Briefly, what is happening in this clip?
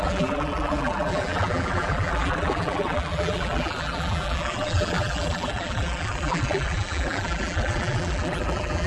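Engine running steadily at a constant low hum.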